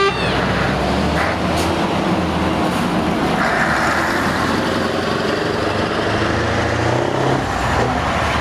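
Scania 143 tractor unit's V8 diesel engine running as the truck pulls slowly past, with a brief horn toot right at the start. Near the end a Scammell eight-wheel tipper's diesel engine comes through behind it.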